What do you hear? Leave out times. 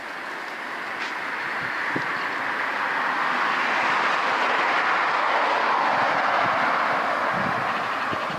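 A passing vehicle.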